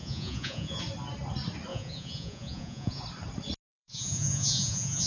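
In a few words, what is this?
birds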